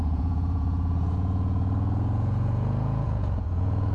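2018 Harley-Davidson Sport Glide's Milwaukee-Eight V-twin, running through a Bassani 2-into-1 exhaust, pulling with rising revs under acceleration. About three seconds in there is a brief dip and drop in pitch as it shifts up a gear, then it pulls steadily again.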